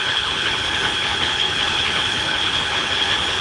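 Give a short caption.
Spray lining robot spraying coating inside a fiberglass duct-board air duct: a steady hiss with a high-pitched whine held on one pitch.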